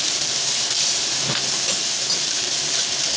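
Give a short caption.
Dishes being washed by hand in a kitchen sink: a steady hiss of water and scrubbing.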